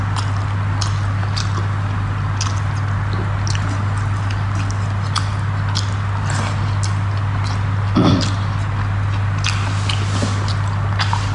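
A person chewing and eating rice and fish curry by hand: soft, scattered wet mouth clicks and smacks over a steady low hum. About eight seconds in there is one short sound from the throat, the loudest moment.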